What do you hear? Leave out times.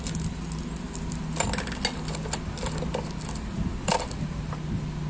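Soldering-kit parts, a coiled-spring iron stand and a roll of insulating tape among them, being picked up and set down on a tabletop.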